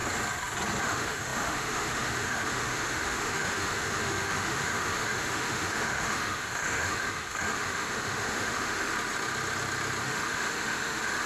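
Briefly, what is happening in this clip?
Dodge S56 minibus's diesel engine idling steadily on its first run after a rebuild and fuel pump overhaul, with a few brief louder bursts along the way.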